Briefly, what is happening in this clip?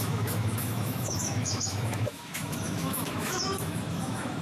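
Small clicks and taps of a tweeter and its wires being handled and fitted into a plastic speaker cabinet, with birds chirping in the background.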